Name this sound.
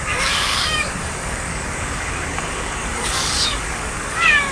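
kitten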